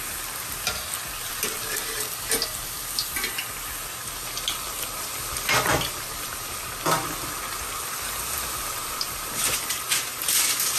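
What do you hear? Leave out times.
Churro dough sizzling as it fries in hot oil, with scattered clicks and knocks throughout.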